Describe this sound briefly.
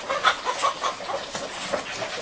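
Farmyard animals calling in short repeated bursts.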